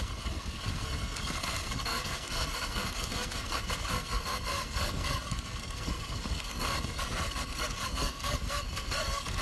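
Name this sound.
electric motor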